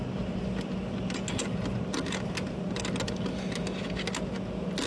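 Scattered light metallic clicks and taps of a nut, washers and wrench on a transducer's stainless steel mounting bracket as the bolt is snugged up, over a steady low hum.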